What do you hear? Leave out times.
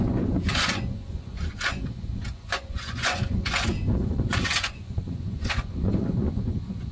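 Sharp metal clinks and scrapes, about eight in all, from a sickle-bar mower's cutter bar as its knife is handled and worked along the guards during a blade change, over a steady low rumble.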